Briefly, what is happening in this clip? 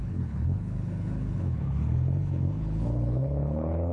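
A Honda H23A 2.3-litre four-cylinder engine in a 1992 Accord is pulled hard. After a first burst of revs that dies away, it winds up steadily through the gears, with two upshifts where the pitch drops and climbs again.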